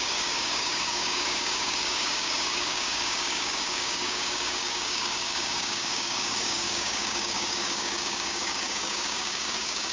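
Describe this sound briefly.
Sawmill band saw machinery running steadily: a loud, constant engine-like drone with a few held tones and no breaks.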